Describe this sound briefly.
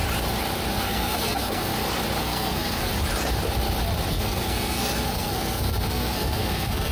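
1/8-scale electric RC buggies racing on a clay track: the whine of their electric motors rising and falling as they accelerate and pass, with tyre noise and a few sharp clicks.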